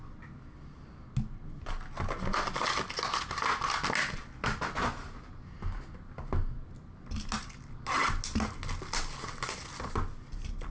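Cardboard and plastic packaging being handled and torn open by hand: a small box of 2020-21 Upper Deck Clear Cut hockey cards picked up and opened, with crinkling, tearing and clicking in two spells.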